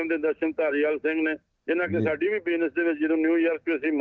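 Speech only: a man talking in Punjabi.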